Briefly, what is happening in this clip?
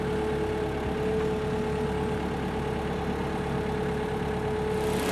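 A Takeuchi TL150 compact track loader's diesel engine runs steadily while its forks handle sawn pine timbers, with a few sharp knocks of wood and metal.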